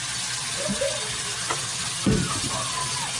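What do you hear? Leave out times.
Water sloshing in a sink as a husky puppy is bathed and rubbed by hand.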